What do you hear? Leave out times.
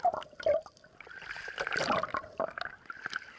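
Underwater sound recorded during a scuba ascent.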